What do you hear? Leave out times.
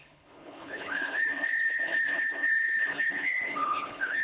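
Pet cockatiels whistling mimicked tunes.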